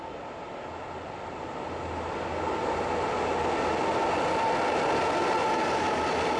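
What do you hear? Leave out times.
Freight train of white silo wagons passing close at speed.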